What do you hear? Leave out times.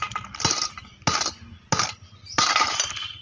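A stone nora (grinding pestle) pounding ice cubes in a stainless steel bowl to crush them, a run of sharp, irregular strikes of stone on ice and steel.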